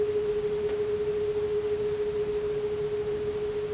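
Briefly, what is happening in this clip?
A struck resonant instrument's single clear, pure-sounding note ringing on and slowly fading away, with a slight waver.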